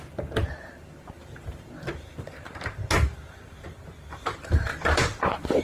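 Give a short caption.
Scattered knocks and bumps of a phone being carried and handled on the move.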